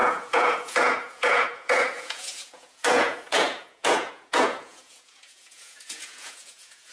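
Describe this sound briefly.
Repeated knocks of a round wooden off-cut, used as a handleless mallet, striking green-wood poles to drive the rails into the drilled holes of a rustic stool frame until the ends come through the other side.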